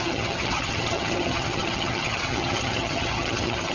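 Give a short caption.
Koi pond water trickling and splashing steadily.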